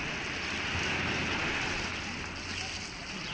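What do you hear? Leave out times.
Small Mediterranean sea waves washing onto a pebble beach.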